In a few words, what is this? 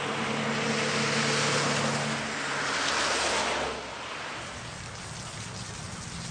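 rain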